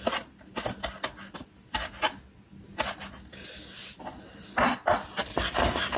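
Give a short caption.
Chef's knife cutting on a wooden chopping board.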